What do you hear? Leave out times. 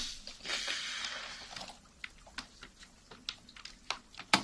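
Hands rustling and tapping close to a sensitive microphone.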